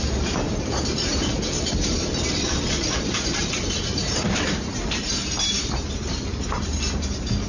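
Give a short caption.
52-inch Hunter Westminster ceiling fan running: a steady rush of air over a low motor hum, with light glassy clinks now and then from its light fixture.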